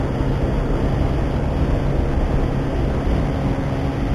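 Yamaha Factor 150's single-cylinder four-stroke engine running at a steady high speed near full throttle, at about 120 km/h, with a constant unchanging engine note.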